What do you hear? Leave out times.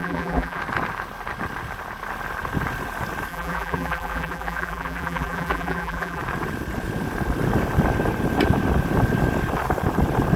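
Boat motor running under a steady high whine, with wind buffeting the microphone in uneven gusts.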